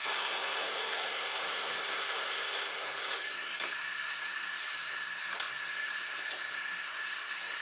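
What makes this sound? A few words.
metal lathe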